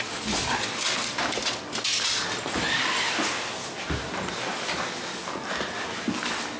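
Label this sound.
dog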